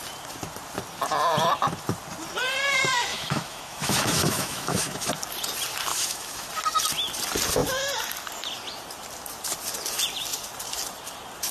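Young goat bleating a few times in short wavering calls while sparring with a hen, with a burst of scuffling thumps about three and a half seconds in.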